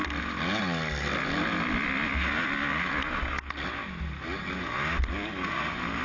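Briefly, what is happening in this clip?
Close, on-board sound of a 250 cc motocross bike's engine revving hard and easing off again and again as it is ridden around a dirt track, with wind noise on the microphone.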